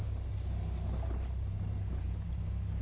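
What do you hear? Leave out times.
Side-by-side UTV driving along a rough gravel trail, heard from inside the open cab: a steady, loud low rumble of engine and drivetrain.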